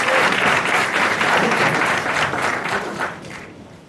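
Audience applauding, the clapping loud at first and then fading out over the last second or so.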